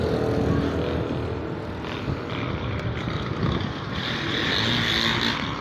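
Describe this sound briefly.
Street traffic.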